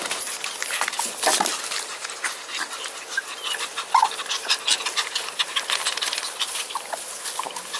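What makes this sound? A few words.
puppy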